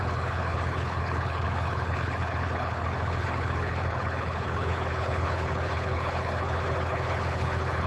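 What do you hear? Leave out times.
An abra's inboard diesel engine running steadily while the water taxi is under way, heard from on board as a loud, even low drone.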